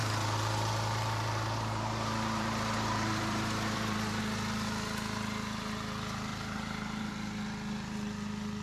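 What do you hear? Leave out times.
Honda HRC216 commercial push mower's single-cylinder four-stroke engine running steadily while mowing grass.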